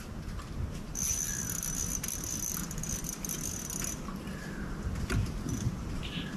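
Insects buzzing in the riverside vegetation: a high, steady insect call sets in about half a second in and stops about three seconds later, with shorter calls elsewhere. A low rumble runs underneath, and there is a single sharp click about four and a half seconds in.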